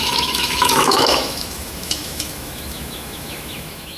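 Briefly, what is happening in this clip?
Water running into a container, with a tone that rises in pitch as it fills.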